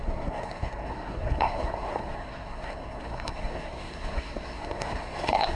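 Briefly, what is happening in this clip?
Footsteps crunching over stony ground and dry leaves.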